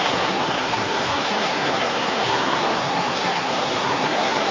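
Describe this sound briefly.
Fast, shallow rocky stream rushing and splashing over boulders: a steady wash of water noise.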